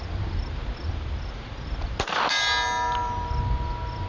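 Two shots from a Hi-Point CF380 .380 pistol about two seconds apart. A moment after the first comes the ringing clang of a bullet striking a steel target plate, which rings for under a second; the second shot, near the end, brings no ring.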